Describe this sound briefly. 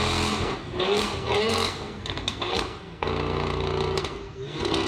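Several tuned performance cars revved hard through loud sport exhausts.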